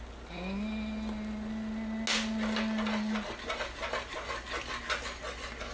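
A metal utensil stirring in a small stainless saucepan as beaten egg is poured into hot water, with one sharp clink against the pan about two seconds in and rapid, uneven little clinks and scrapes after it. Over the first three seconds a steady pitched hum is held, then stops.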